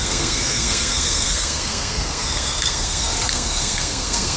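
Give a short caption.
Aerosol spray paint can hissing in long bursts as paint is sprayed onto a wall.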